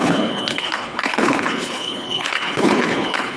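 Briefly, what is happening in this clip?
Fireworks going off: a rapid, uneven series of sharp bangs and crackles, with a high steady whistle that comes and goes several times.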